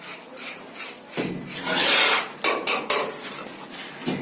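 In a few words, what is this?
plaster scraping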